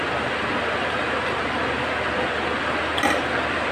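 Steady background hiss, with a single sharp click a little after three seconds in.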